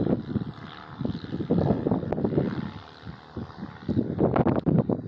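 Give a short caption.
Wind buffeting the microphone in uneven gusts.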